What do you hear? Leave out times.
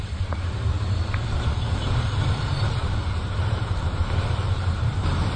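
Motorcycle engine pulling away and accelerating through the gears, its pitch climbing in repeated steps. It holds a loud, steady drone with rushing noise while cruising.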